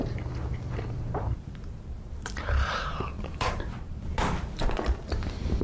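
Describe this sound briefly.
A person eating crunchy food: repeated crunching bites and chewing, with clusters of sharp cracks.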